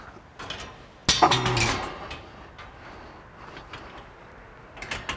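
Folding steel flat-bar shelves of a welded clothes-drying rack being lifted and unfolded: metal clicks and clanks, the loudest clatter about a second in, and a couple more clicks near the end.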